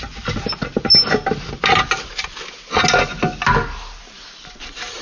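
A Vespa GTS 300's transmission belt cover being worked loose and pulled off the engine. It makes a series of knocks, scrapes and clatters of metal parts, loudest between about one and a half and three and a half seconds in and quieter after that.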